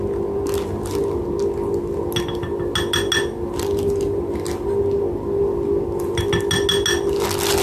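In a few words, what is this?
plastic bag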